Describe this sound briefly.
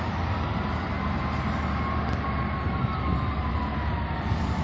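Sirens of an approaching fire engine, including a mechanical Q siren, wailing slowly up and down in pitch over the running engines of traffic at an intersection.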